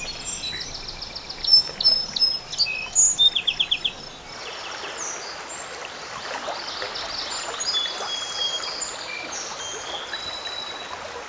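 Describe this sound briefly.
Small river flowing, with several birds singing and calling.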